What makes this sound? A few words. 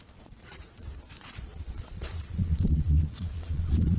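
footsteps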